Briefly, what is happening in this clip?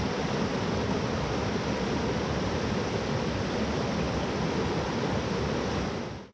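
Mountain creek rushing over rocks and small cascades.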